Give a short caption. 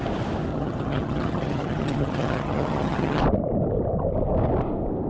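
Whitewater rushing and splashing around a GoPro mounted on a bodyboard as it is paddled through broken surf.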